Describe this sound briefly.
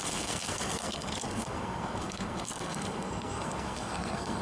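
Light crackling and rustling of twigs and dry forest-floor litter being pushed aside by hand and with a stick.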